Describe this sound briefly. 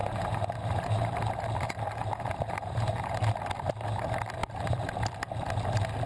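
Mountain bike rolling fast over a dirt and gravel trail: a steady rush of tyre noise and wind on the microphone, with frequent small clicks and rattles from the bike on the rough ground.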